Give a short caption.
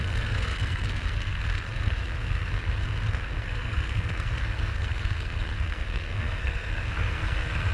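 Flex-wing microlight trike in cruise flight: its engine and propeller run at a steady drone, under a heavy low rumble of wind on the microphone in the open cockpit.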